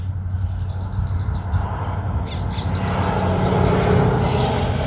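Steady low hum, with a few quick series of short, high bird chirps over it in the first half.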